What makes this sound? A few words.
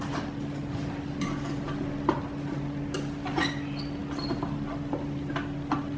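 chopsticks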